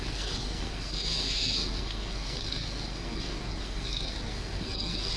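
Domestic cat purring faintly, the purr swelling and fading about every second and a half with its breaths.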